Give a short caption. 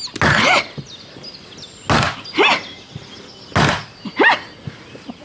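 A long-handled wooden tool struck down hard again and again, making about seven heavy chopping thuds at uneven intervals. Birds chirp between the blows.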